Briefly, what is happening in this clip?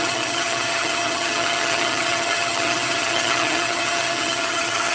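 Milling machine spindle running at about 1600 rpm with a 6 mm end mill taking a 1 mm deep cut along a metal bar. A steady, even running sound with a constant whine in it.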